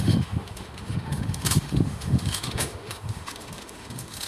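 Handling noise from a phone carried against clothing: fabric rubbing and brushing over the microphone, with irregular soft thumps and scattered sharp clicks.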